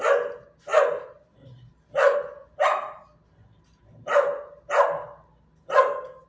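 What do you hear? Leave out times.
A dog barking in pairs.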